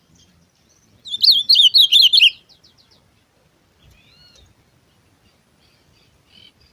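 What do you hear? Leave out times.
A small songbird calling and singing.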